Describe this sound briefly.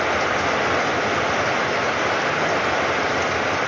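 Heavy rain pouring steadily onto a corrugated roof and flooded ground.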